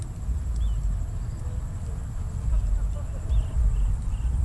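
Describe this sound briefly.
Outdoor ambience: wind gusting on the microphone in repeated low rumbles, over a steady high-pitched buzz and scattered faint bird chirps.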